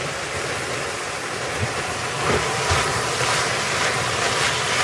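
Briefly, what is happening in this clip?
Ground turkey sizzling in a frying pan on the stove.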